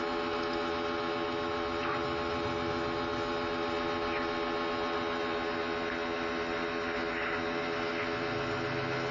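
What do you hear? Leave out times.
Black+Decker electric pressure washer running steadily: the pump motor's even hum under the hiss of the high-pressure jet blasting grime off concrete paving slabs.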